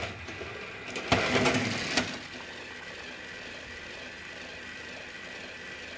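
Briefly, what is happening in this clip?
Battery-powered Trackmaster toy train's motor whirring steadily, its whine shifting a little in pitch now and then.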